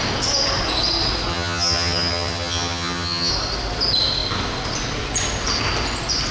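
Basketball players' sneakers squeaking on a gym floor: many short, high squeaks, about one or two a second, over a steady din of crowd noise in a large hall.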